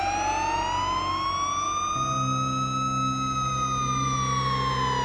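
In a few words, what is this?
siren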